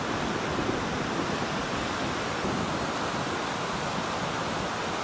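Small sea waves washing onto a sandy beach: a steady hiss of surf.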